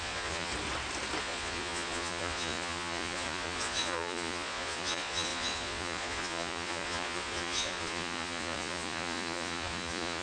Sound effects > Animals
Sound of bird chirping on a rainy day. Recorded while working.
Environment, Weather, Outdoors, Amb